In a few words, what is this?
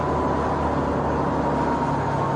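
boat engine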